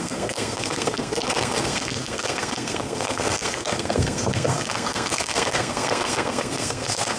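Two sheets of origami paper being creased and folded by hand into a frog base: irregular crisp crinkling and rustling, with small sharp ticks as fingers press the folds flat.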